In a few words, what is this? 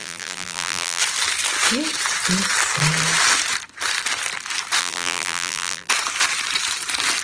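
wrapping paper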